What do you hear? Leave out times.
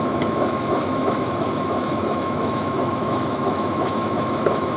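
Glutinous rice in a coconut-milk and brown-sugar syrup bubbling at the boil in a pot while a spoon stirs it, with small pops and clicks. A steady hum with a constant high tone runs under it throughout.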